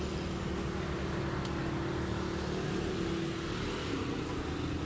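Motor scooter engine running close by, a steady low hum.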